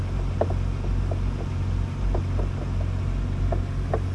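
JCB compact roller's diesel engine idling with a steady low hum, with a few faint clicks as hands work at metal fittings beside the drum.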